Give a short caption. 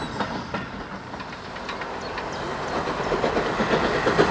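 BR Standard 4 class 2-6-4T steam tank engine and its coaches running past, wheels clickety-clacking over the rail joints.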